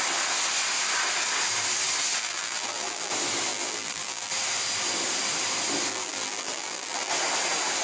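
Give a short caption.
Canister-type pet blow dryer forcing a steady rush of air through its hose onto a puppy's coat, rising and falling a little as the nozzle is moved, with a faint high tone over the airflow.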